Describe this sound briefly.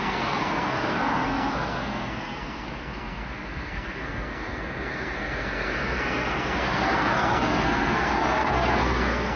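Road traffic: several vehicles passing one after another over a steady low engine hum.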